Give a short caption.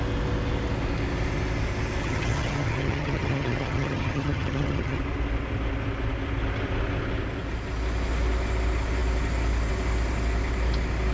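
Heavy diesel engines of a Western Star dump truck and a CAT asphalt paver running steadily side by side.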